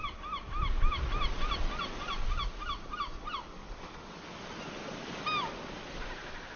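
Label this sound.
animal calls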